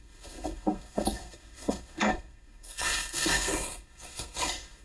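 Gloved hands handling items on an over-bed table: a few soft knocks and one sharper tap about two seconds in, then about a second of crinkling as a paper wipe or wrapper is crumpled.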